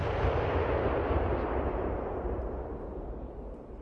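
A 2S19 Msta-S 152 mm self-propelled howitzer firing a single shot: a sudden loud boom whose rumble rolls on and fades away over several seconds.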